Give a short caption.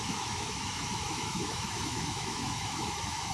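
Flood-swollen, silt-laden mountain river rushing over boulders in a steady, loud wash of white-water noise.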